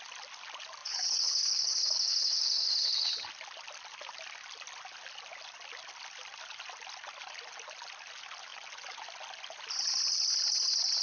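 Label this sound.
crested jay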